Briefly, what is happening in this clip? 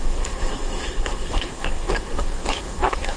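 Close-miked chewing of smoked salmon and raw sliced onion: wet mouth sounds and small crunches.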